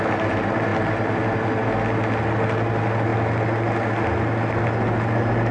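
Countertop blender motor running steadily, puréeing tomato, cashews, parsley and water into a thick raw soup. Its low hum settles into a stronger, even tone about four seconds in.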